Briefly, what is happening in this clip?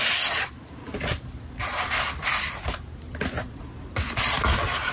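Album photobook pages and a paper CD sleeve being handled: irregular paper rustles and scrapes as pages are turned and a CD is slid out of its sleeve, with a few sharper clicks and taps.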